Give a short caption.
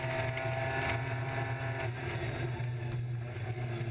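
In-car sound of a BMW E36 325's M50 straight-six racing at full throttle, the engine note climbing in pitch and dropping back at gear changes several times.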